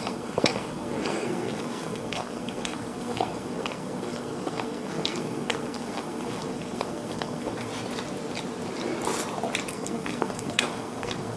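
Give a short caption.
Boston terrier licking in and around another dog's mouth.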